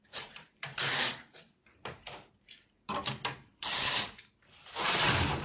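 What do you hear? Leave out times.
Empisal 560KL knitting machine carriage pushed back and forth across the metal needle bed, a rasping clatter on each pass.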